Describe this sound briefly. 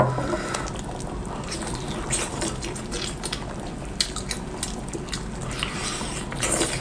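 Wet squelching and dripping as a large sauce-covered sea snail is pried out of its shell with chopsticks and eaten, with irregular sharp clicks of chopsticks against the shell and the steel pot.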